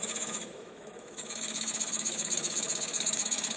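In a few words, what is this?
wood lathe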